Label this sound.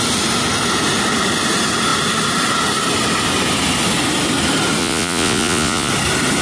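freight train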